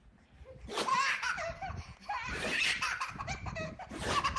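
Baby belly-laughing in repeated high-pitched bursts, starting about a second in.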